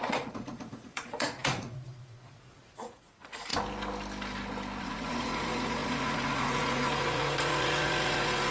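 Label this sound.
coffee machine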